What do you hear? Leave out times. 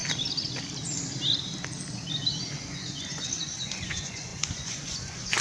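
Footsteps on gravel, a few irregular steps, with birds chirping and a steady low rumble in the background.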